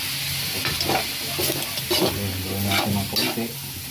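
Octopus pieces sizzling in an aluminium wok while a metal ladle stirs them, with a steady frying hiss broken by several sharp scrapes and clanks of the ladle against the pan.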